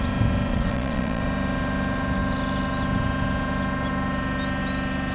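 M62 diesel locomotive's two-stroke V12 diesel engine running steadily while the locomotive stands still, a dense, even drone made of many stacked tones.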